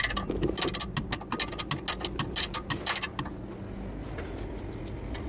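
Wrench clicking in short rapid runs as a nut is tightened on a car's front suspension ball joint, with a pause of about two seconds before the clicking resumes near the end.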